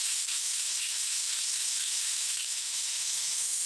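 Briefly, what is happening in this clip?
Oil sizzling and crackling in a frying pan as halved onions, garlic cloves and pieces of Korean leek fry.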